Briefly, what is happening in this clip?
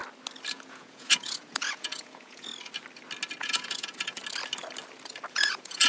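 Hoof trimming shears snipping a goat's overgrown hoof wall: a long run of irregular, sharp snips and clicks.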